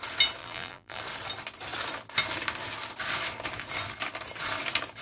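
Hands tossing crisp fried churros with sugar on a stainless steel plate: a steady rustling and scraping of the sticks against the metal, with many small clicks.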